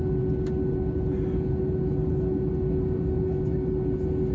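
Steady cabin noise of an Airbus A320 in flight: a continuous rush of airflow and engine noise with a constant droning tone running through it.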